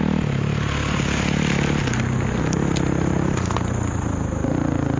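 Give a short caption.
Dual-sport motorcycle engine running under way on a dirt road, its pitch stepping up and down as the revs change, over wind noise.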